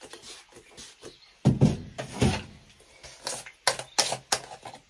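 Household objects being handled: a run of clicks and knocks, with two heavy thumps about two seconds in.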